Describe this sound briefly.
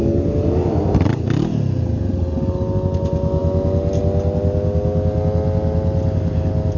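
Sport motorcycle engine running at highway speed, rising in pitch as it accelerates.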